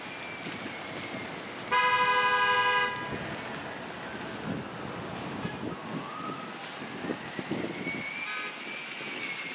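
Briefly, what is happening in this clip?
City transit bus passing on a wet street, its engine running and its tyres hissing on the wet road.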